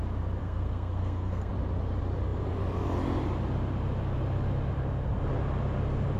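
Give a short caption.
Honda scooter's engine running steadily under way, with road and wind noise and the traffic around it.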